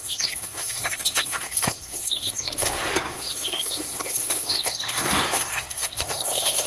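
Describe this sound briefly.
Scattered light metallic clicks and taps as the bolts of a ZF 8HP70 automatic transmission sump are started by hand with a socket on an extension.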